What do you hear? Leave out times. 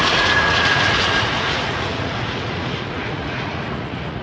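Boeing 717 twin rear-mounted turbofans on landing approach.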